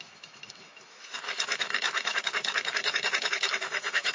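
Small wooden scraper stick rubbed rapidly back and forth over the backing sheet of a rub-on decor transfer on a painted terracotta pot, burnishing the design onto the pot. The fast scraping strokes, several a second, start about one and a half seconds in.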